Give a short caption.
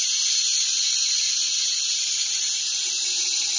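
Compressed air at about 110 psi hissing steadily through a Four Uncles pneumatic vacuum brake bleeder while its lever is held down, drawing brake fluid out of the master cylinder reservoir.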